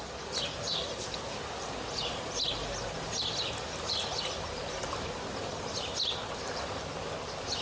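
A small bird giving short, falling chirps about once a second, over a steady hiss of moving water at a swimming pool.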